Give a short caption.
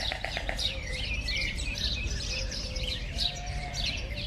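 A dense chorus of small birds chirping and twittering.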